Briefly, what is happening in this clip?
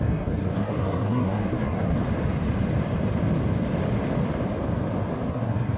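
Surf breaking and washing up a sandy beach.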